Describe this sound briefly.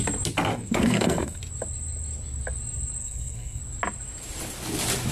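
An insect's steady high-pitched buzz.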